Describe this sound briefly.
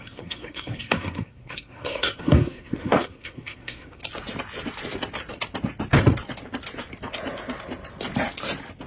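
Close-miked eating sounds: irregular lip smacks, slurping and sipping of noodles and thick corn porridge, with occasional sharp clinks of metal spoons against glass cups.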